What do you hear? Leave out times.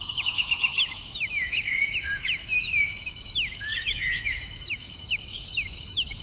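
Nature ambience of insects and birds.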